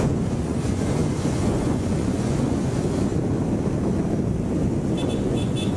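Steady wind rush over the camera microphone and road noise from a Suzuki Raider 150 Fi motorcycle being ridden at speed. A quick run of short high beeps comes near the end.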